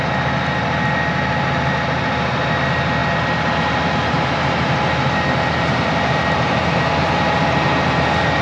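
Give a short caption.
John Deere track tractor running steadily as it pulls a planter across the field, an engine hum with a steady high whine over it.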